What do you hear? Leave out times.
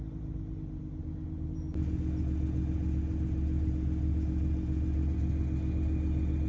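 Car engine droning steadily, heard from inside the cabin while driving; later, car engines running nearby with their pitch rising and falling a few times as they are blipped.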